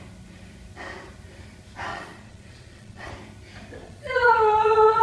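A person breathing hard, one breath about every second, then about four seconds in a much louder, drawn-out high vocal cry held at one pitch: an effort sound from someone working out.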